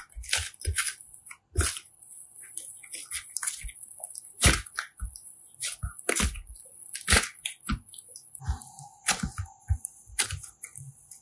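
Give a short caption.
Hands working slime and small toys close to the microphone.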